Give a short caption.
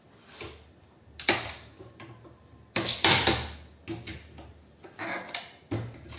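Sheet-steel casing of a fluorescent-lamp ballast clanking and clicking as it is clamped in a metal bench vise and gripped and pried with pliers. The knocks and scrapes come irregularly.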